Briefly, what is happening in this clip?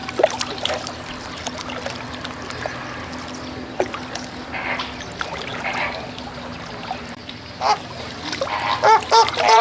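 A flock of greater flamingos calling.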